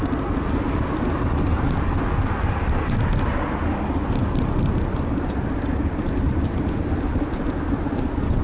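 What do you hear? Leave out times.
Bicycle riding along paved city cycle lanes: steady tyre rumble with small rattles and clicks.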